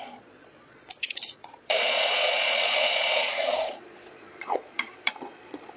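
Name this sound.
stand mixer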